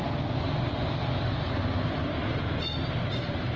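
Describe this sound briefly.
Indian Railways WAP-4 AC electric locomotive and the head of its express train passing close by at speed: a loud, steady rumble of wheels on rail.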